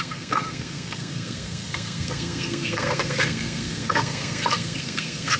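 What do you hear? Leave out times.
A knife chopping chilies on a wooden cutting board.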